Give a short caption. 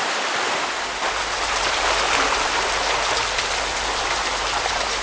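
Steady rush of a mountain stream, with small waterfalls cascading into rock pools.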